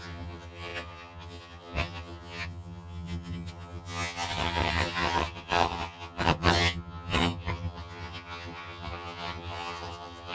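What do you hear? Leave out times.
Knife cutting and scraping brittle, UV-degraded foam pipe insulation and gaffer tape off a solar collector's metal pipe, with the foam pulled away by hand: irregular crackling, scratching and clicking.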